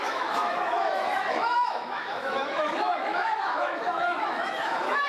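Indistinct chatter of several voices talking over one another, steady throughout, with no single voice clear enough to make out words.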